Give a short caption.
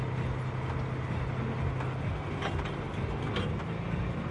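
A tractor's diesel engine running steadily.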